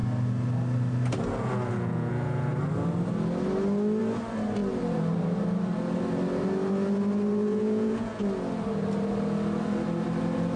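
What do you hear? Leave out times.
Toyota MR2 race car's four-cylinder engine, heard from inside the cabin.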